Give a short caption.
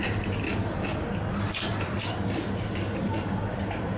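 A person chewing raw cucumber, with irregular crisp crunches.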